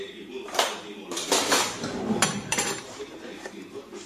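Metal cutlery clinking and rattling in several separate sharp strikes, as a teaspoon is picked out from among other utensils.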